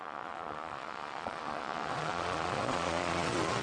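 Bentley Bentayga's 4.0-litre twin-turbo V8 approaching, its engine note rising in pitch and growing louder over a steady rushing hiss. The sound cuts off suddenly near the end.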